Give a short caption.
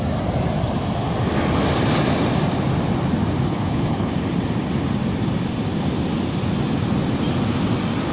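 Surf on a sandy beach: waves breaking, their foam washing up the sand and draining back.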